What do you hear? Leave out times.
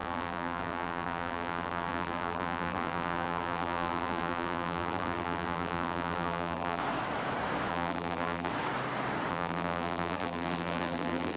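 Steady road traffic noise, heard from inside a pedestrian underpass.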